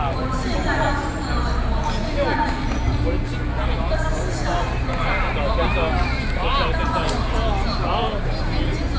Xinyi Road - Cries of protest
Protest against the government, A noncommissioned officer's death, More than 200,000 people live events, Sony PCM D50 + Soundman OKM II